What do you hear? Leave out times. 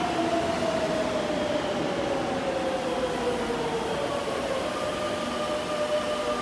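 Metro de Madrid train pulling into an underground station. Its running noise grows louder as it approaches, and a whine falls steadily in pitch as it slows for the stop.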